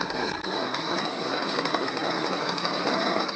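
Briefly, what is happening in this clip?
Stihl 029 two-stroke chainsaw engine running steadily. It keeps running because its broken choke/stop lever can no longer switch it off.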